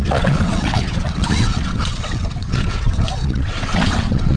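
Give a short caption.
Wind buffeting the microphone over the wash of water around a boat at sea.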